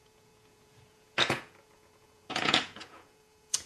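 A few short knocks and clatters as a pen and a coloured pencil are set down on a desk and handled: one about one and a half seconds in, a small cluster a second later, and a brief click near the end.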